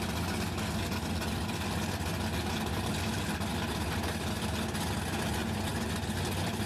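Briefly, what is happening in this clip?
Fox-body Ford Mustang drag car with a loud, lumpy idle.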